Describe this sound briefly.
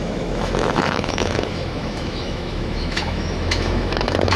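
Small metal parts clicking and tapping as they are handled by hand at the scooter's exhaust mount.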